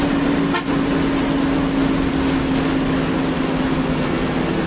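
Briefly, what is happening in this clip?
Intercity bus's diesel engine running hard at a steady speed, heard from inside the bus at the front, over road and wind noise. Its drone holds one pitch.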